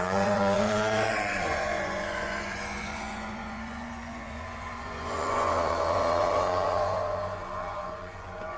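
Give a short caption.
Street traffic: motor vehicle engines running at low speed, their pitch rising and falling as they move.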